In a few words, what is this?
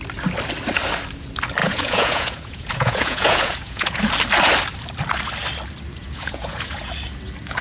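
water splashing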